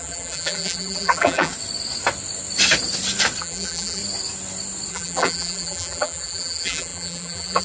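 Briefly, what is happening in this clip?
Crickets chirring steadily at a high pitch.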